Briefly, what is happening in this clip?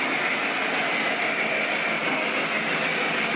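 Lionel model freight train running past close by: a steady whir of metal wheels rolling along the track as the boxcar and tank cars go by.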